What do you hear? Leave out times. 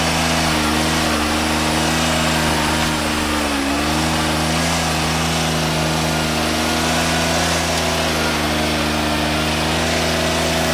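John Deere 755 compact tractor's three-cylinder diesel running steadily at working speed, with a few brief dips in pitch as the engine takes load.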